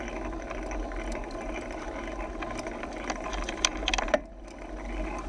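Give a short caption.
Riding noise from a mountain bike rolling along a concrete road.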